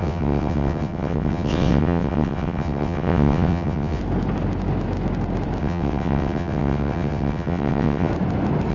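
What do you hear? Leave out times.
Cabin noise of a Boeing 737 MAX 8 on landing rollout: a loud, steady rumble of its CFM LEAP-1B engines and rushing air, with the wing's ground spoilers raised.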